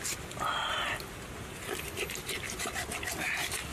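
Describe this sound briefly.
Knife cutting and scraping through a crocodile's belly hide as it is slit open: a run of short rasping strokes and clicks.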